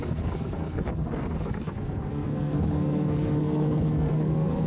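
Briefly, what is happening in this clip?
Small fishing boat's outboard motor running at speed over choppy water, with wind buffeting the microphone.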